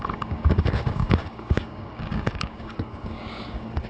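Irregular clicks, taps and rustles of electrical cords and plastic packaging being handled and unwrapped.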